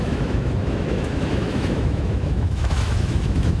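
Wind buffeting the microphone outdoors, a loud, uneven low rumble.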